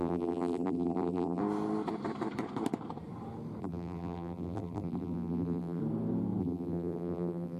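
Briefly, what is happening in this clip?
Renault Mégane RS's turbocharged four-cylinder engine revving hard and dropping back again and again as the car is driven fast through a cone course.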